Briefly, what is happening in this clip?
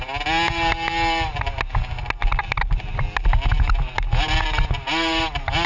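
Motocross dirt bike engine heard from on board, revving hard and easing off again and again.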